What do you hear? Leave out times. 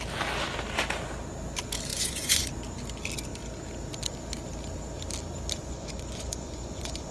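Plastic bag of 0.20 g airsoft BBs rustling and BBs rattling as they are taken out to load, with scattered clicks from handling the airsoft rifle.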